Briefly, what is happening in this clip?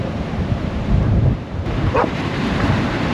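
Wind buffeting the microphone over rushing storm-surge floodwater.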